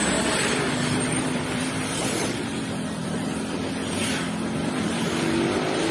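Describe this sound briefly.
Yamaha RX-King 2007's two-stroke single-cylinder engine running under way at a steady pitch.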